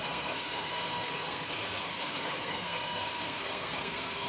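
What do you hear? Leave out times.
Band sawmill's blade ripping lengthwise through a teak plank: a steady, unbroken sawing noise of blade and motor, with a thin steady high tone running through it.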